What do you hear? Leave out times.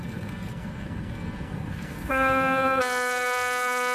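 ČSD class 751 diesel locomotive approaching with a freight train.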